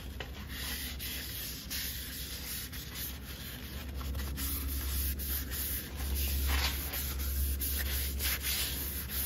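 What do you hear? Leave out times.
Rubbing and scraping from hand work on engine parts during an engine rebuild, coming in uneven stretches over a steady low hum.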